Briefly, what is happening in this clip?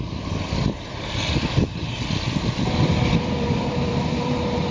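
Claas Jaguar 980 self-propelled forage harvester working through standing corn, its engine and chopping gear a loud, steady drone, with a Fendt tractor pulling a silage dumper alongside.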